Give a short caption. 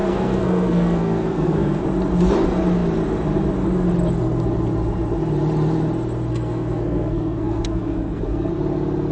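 Mazzanti Evantra's 7.0-litre V8 heard from inside the cabin, running steadily.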